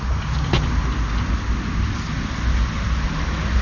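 Small shallow creek running over a sandy, stony bed: a steady, even rushing hiss, with a steady low rumble underneath and a single click under a second in.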